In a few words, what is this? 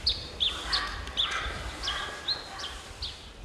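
bird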